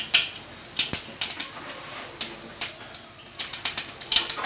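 Mustard seeds popping and spluttering in hot oil in a kadai: irregular sharp pops over a faint sizzle, coming thicker and faster near the end.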